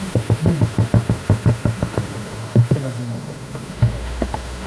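A quick run of about a dozen knocks as roasted tomatoes are knocked out of a plastic bowl into an aluminium cooking pot, then a louder single knock and a few more knocks as a wooden spoon starts stirring them in the pot.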